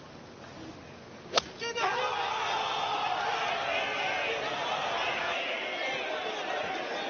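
A golf club strikes the ball off the tee with one sharp crack about a second in, over a low gallery murmur. Straight after, the crowd's chatter rises and carries on as the ball flies.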